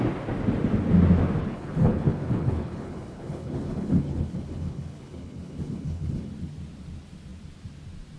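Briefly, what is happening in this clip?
A deep, rolling thunder rumble.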